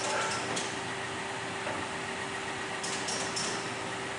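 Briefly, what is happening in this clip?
Sharp clicks and clunks from the headstock controls of a Nardini engine lathe as knobs and levers are worked.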